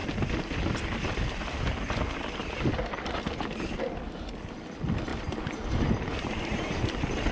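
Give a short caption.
Mountain bike rolling over a dirt and rocky trail: tyres crunching over dirt and stones, the bike rattling, with frequent knocks as it hits rocks.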